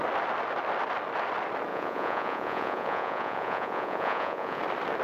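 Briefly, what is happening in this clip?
Steady rush of airflow over the microphone of a camera mounted on a Skywalker FPV plane in flight, mixed with the plane's electric motor and propeller running.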